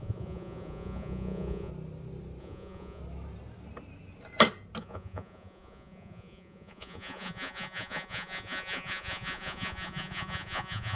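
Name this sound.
hand saw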